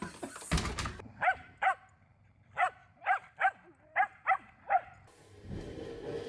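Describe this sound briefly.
Dogs barking.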